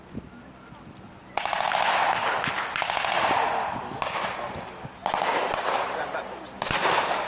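Blank gunfire in a battle reenactment, beginning nearly one and a half seconds in. Rapid machine-gun bursts are mixed with single shots, and each one leaves a rolling echo.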